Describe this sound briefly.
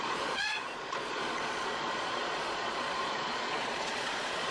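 Wooden spoon and metal spatula knocking and scraping against a stainless steel pot as seared lamb chunks go into tomato sauce. The sharp clatters are spread out.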